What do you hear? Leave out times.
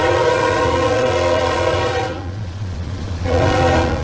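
A diesel locomotive's multi-chime air horn sounding over the rumble of its engine.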